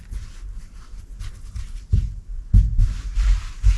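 Jute padding rustling and scraping as it is pressed and tucked into place by hand, with a few irregular dull thumps from about halfway through.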